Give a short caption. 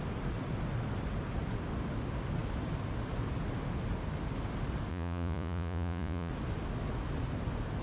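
Steady rush of fast water tumbling over rocks in a mountain stream.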